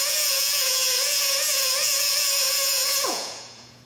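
Pneumatic cut-off tool running at high speed on the pedal box, its whine wavering slightly in pitch as it bears on the work. About three seconds in it is released and spins down, the pitch dropping quickly as it fades out.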